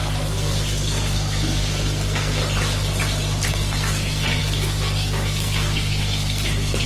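Water running into a sink, with scattered drips and small splashes, over a steady low hum.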